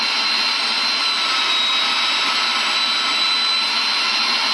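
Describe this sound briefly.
Kenwood Pro 1400 electric meat grinder running steadily under load, mincing cod liver and shrimp, with a constant motor whine.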